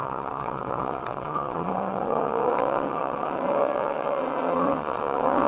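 BMW M135i's turbocharged straight-six heard from inside the cabin, accelerating through the gears. Its pitch climbs and drops back several times at the shifts.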